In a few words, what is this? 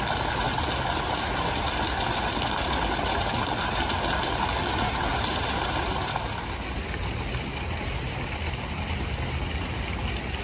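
fountain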